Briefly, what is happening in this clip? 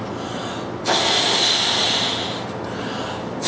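A latex balloon being blown up by mouth.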